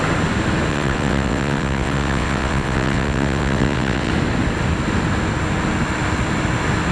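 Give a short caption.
Wind rushing over the onboard camera microphone of a flying EPP foam FPV plane, mixed with the faint whine of its electric motor and propeller.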